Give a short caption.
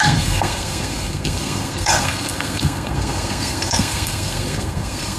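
Fresh chhena (paneer curd) being kneaded by hand in a stainless steel bowl.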